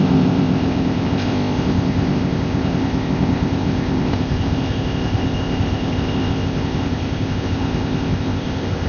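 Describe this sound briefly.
Airport apron bus engine running, heard from inside the driver's cab.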